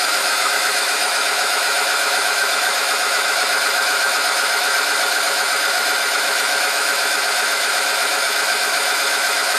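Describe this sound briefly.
Electric motor of a bench oil-film strength test machine running steadily, its turning shaft grinding against a metal test sample in engine oil heated to about 100 °C under a weighted lever. It makes a steady whine with a strong high tone.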